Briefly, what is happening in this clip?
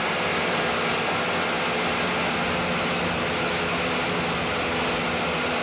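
JJRC H29G quadcopter's four motors and propellers running, heard through the drone's own onboard camera microphone: a loud, steady whine of several held tones over a dense hiss.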